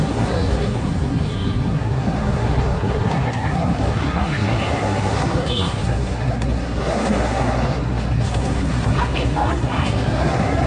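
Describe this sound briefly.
Motor scooter engines idling close by with a steady low rumble, while people talk nearby.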